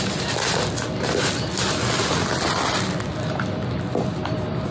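Plastic bubble wrap crinkling as it is pulled open by hand, in short crackles. The loudest rustle comes nearly three seconds in, followed by quieter handling.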